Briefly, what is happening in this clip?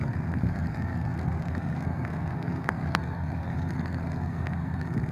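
Steady rain falling, with a few sharp drop ticks over a continuous low rumble.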